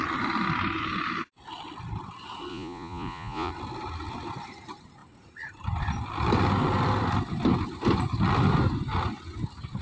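Belarus 510 tractor's diesel engine running. The sound cuts off abruptly about a second in, comes back quieter, and grows louder again with uneven surges from about five and a half seconds in.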